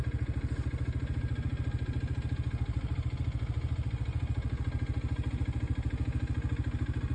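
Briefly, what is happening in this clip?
Bighorn 400 UTV engine idling steadily with an even, low pulsing.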